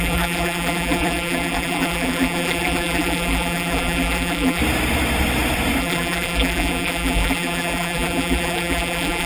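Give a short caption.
Engine and propeller of a small single-engine Cub-type aircraft running steadily in flight, with no change in power. Airflow rushes over a camera mounted outside on the aircraft.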